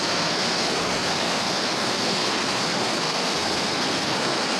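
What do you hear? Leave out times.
Steady rushing of water from a rocky mountain stream and waterfall: an even, unbroken wash of noise.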